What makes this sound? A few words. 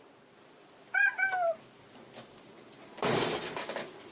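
cat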